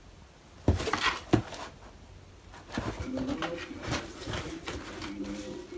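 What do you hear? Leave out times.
Kitten scrabbling and clawing inside a cardboard box.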